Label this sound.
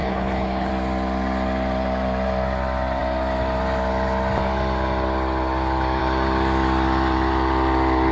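power sprayer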